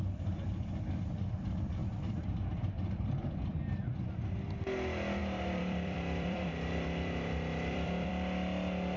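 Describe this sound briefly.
1971 Chevrolet Camaro drag car's engine running at low revs.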